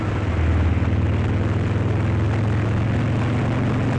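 A vehicle's engine running steadily at cruising speed, a low drone under wind and road noise as it travels along the road.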